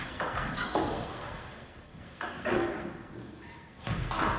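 Table tennis ball clicking on the table and bats: a few sharp ticks spaced apart, with a quicker run of them near the end.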